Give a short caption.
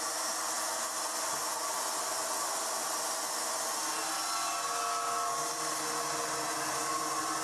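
Electric horizontal band sawmill running with a steady hiss and hum.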